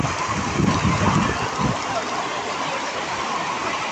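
Floodwater rushing down a street in a fast, muddy torrent: a steady rush of water.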